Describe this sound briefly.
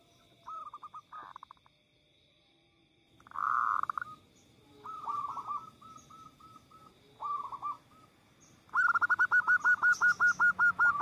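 Zebra doves (perkutut) cooing.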